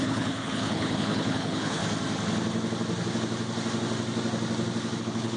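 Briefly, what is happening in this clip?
A boat's engine running steadily under a broad rushing hiss of wind and water.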